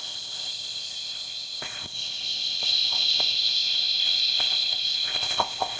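Steady high-pitched chorus of rainforest insects, several buzzing tones layered together, growing louder about one and a half seconds in and easing off toward the end. A few faint snaps and rustles of leaf litter come near the end.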